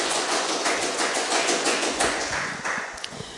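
Audience applauding, a dense patter of hand claps that fades out near the end.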